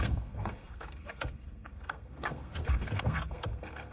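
Handling noise from a man playing with a dog in a harness: scattered light clicks and soft knocks with rustling, a few stronger knocks near the end.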